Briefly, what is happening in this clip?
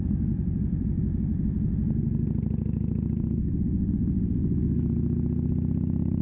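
Harley-Davidson Fat Bob's V-twin running under way through a KessTech ESM3 exhaust, its note rising and falling several times with throttle and gear changes.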